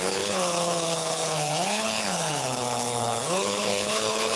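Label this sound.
chainsaw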